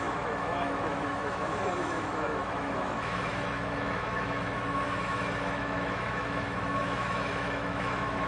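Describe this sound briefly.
Steady engine drone, like running vehicles or a generator: several constant tones that hold throughout.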